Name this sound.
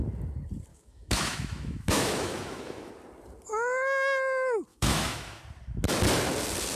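fireworks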